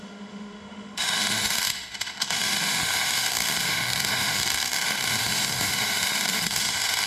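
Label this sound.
welder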